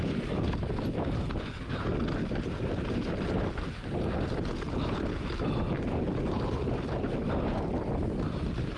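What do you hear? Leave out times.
Enduro motorcycle ridden hard over rough off-road ground: the engine runs under load, wind buffets the microphone, and many short knocks come from the bumps.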